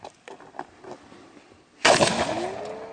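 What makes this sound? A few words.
shotgun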